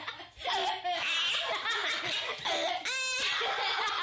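Children laughing hard in fits and giggles, with a short high-pitched squeal about three seconds in.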